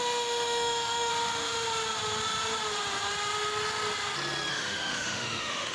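Mailtank electric impact drill running at full speed as it bores into a cement brick, then into a steel bar: a steady high motor whine that sags slightly under load, changes a little past halfway, and falls in pitch as it winds down at the end.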